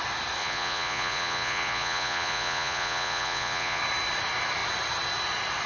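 Heat gun running steadily, a rush of hot air with a thin steady whine on top, warming the adhesive of grip tape pressed onto a pistol frame.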